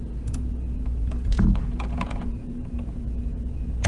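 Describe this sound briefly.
Fast typing on a beige full-size mechanical keyboard, a dense stream of keystrokes.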